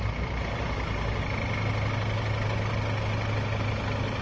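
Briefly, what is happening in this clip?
Heavy diesel engines of tow-truck wreckers running steadily.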